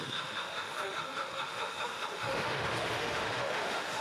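Twin jet engines of a jet truck running, with a steady high whine; about halfway through a deeper, broader rush of noise sets in and the sound grows a little louder.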